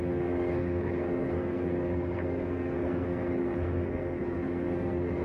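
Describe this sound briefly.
Outboard motor of a small Spitfire speedboat running at a steady cruising speed, a constant drone that holds one pitch throughout.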